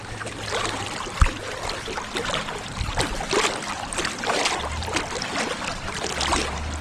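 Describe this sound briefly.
Sea water lapping and splashing close by around a fishing float tube, with a few sharp knocks and an on-and-off low hum under it.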